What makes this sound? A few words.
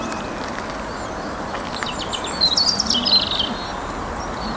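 jet aircraft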